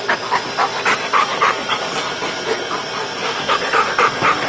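Dog panting in quick, short breaths, about three a second.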